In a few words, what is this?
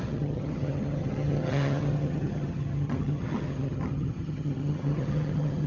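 motorcycle engine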